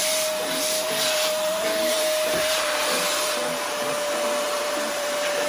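Vacuum cleaner running steadily through a flexible hose and wand as it cleans closet shelves: an even rush of air with a steady whine over it.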